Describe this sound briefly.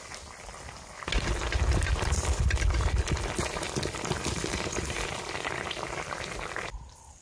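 Venison stew bubbling and sizzling in a cast iron potjie on coals, with clinks of the heavy metal lid and pot being handled.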